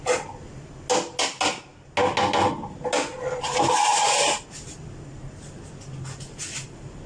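Kitchen handling noises: a few light knocks and clicks, then a brief rubbing scrape about three and a half seconds in, followed by a faint steady low hum.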